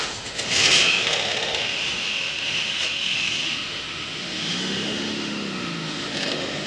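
Vehicle engines running as a car pulls away, with an engine note rising and falling around the middle and again near the end, under a steady high-pitched hiss that starts about half a second in.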